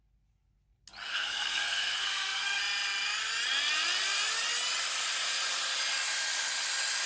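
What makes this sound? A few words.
polisher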